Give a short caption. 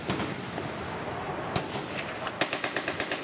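Several machine guns firing at once from a firing line: long, overlapping bursts of rapid automatic fire that thicken and thin but never stop.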